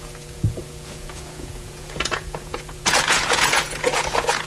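Small clicks and metallic clinks of a sheet-metal power-antenna mounting bracket and its screws being handled, with a burst of rattling and rustling about three seconds in.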